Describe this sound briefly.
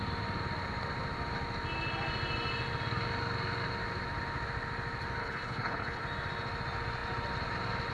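Motorcycle riding in city traffic, heard from a camera mounted on the bike: a steady rumble of engine and road noise with a faint steady whine over it.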